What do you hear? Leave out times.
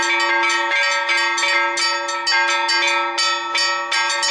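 Four church bells rung together in a festive peal, struck in quick, unbroken succession so that their tones overlap into one continuous ringing.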